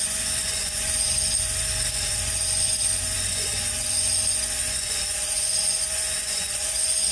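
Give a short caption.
Cordless drill spinning a cylinder hone inside a 250cc quad's glazed cylinder.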